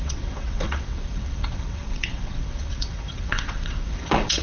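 Baby eating spoon-fed asparagus puree: faint wet mouth clicks and smacks, with a quick run of louder, sharp smacks near the end.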